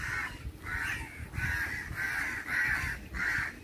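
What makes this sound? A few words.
crow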